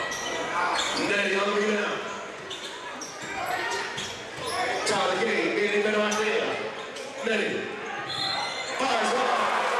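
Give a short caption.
Basketball dribbled on a hardwood gym floor, its repeated bounces echoing in a large gym under the voices and shouts of the crowd.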